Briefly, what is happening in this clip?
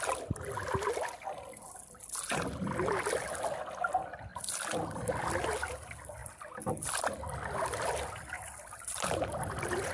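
Paddle strokes in lake water from a paddleboard.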